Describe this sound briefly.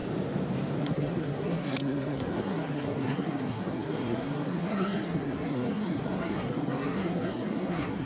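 Sydney Trains double-deck electric train running at speed, heard from inside the carriage: a steady rumble of wheels on track and car body.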